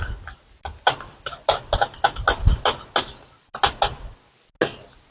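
A spoon scraping and tapping against a small plastic cup as Greek yogurt is scooped out into a foil pan: faint, irregular clicks that stop about four and a half seconds in.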